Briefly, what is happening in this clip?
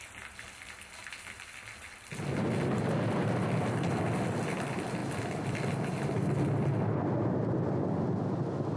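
Steady rain falling on a wet tiled patio, a hiss full of fine ticks of drops.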